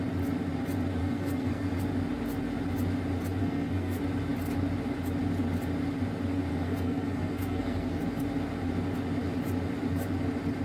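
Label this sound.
machine hum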